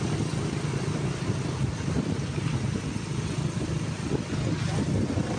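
Motorcycle engine of a tricycle running steadily while riding, a continuous low engine noise with a hiss of moving air over it.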